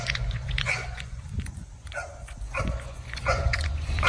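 Four-week-old Cane Corso puppies at a raw-food bowl: wet chewing and smacking clicks as a puppy eats, with a few short puppy whines.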